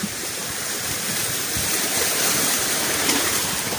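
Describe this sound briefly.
Sea waves washing against the boulders of a rock breakwater.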